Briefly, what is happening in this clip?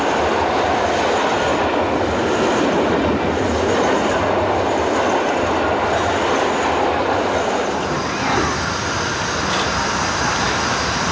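Passenger train behind a DB class 23 steam locomotive passing close by: a steady rumble and clatter of the coaches' wheels on the rails.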